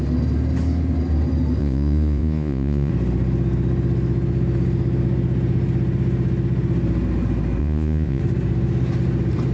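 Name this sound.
bus engine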